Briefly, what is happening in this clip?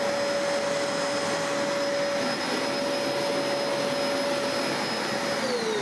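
Princess Jet Vac floating bagless cylinder vacuum cleaner running with its hose off, a steady motor whine.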